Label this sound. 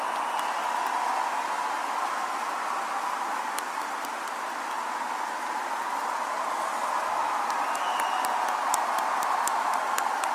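crowd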